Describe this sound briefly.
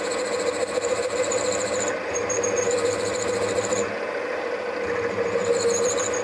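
A machine-tool spindle motor spins up.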